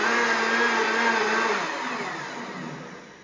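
Countertop blender running, blending hot coffee into a froth, with a steady motor whine. It is switched off a little under two seconds in and spins down, the sound falling away over the next couple of seconds.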